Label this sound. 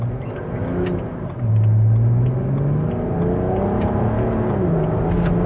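car engine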